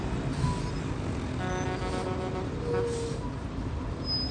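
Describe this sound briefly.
Large buses and other traffic crawling in a jam, with a steady low engine rumble and short hisses of air brakes.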